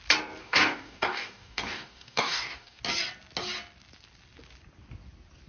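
Metal spatulas scraping across a Blackstone steel griddle top, pushing fried rice aside and scraping the cleared surface: about seven sharp scrapes, a little under two a second, stopping about three and a half seconds in.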